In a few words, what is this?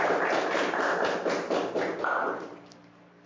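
applause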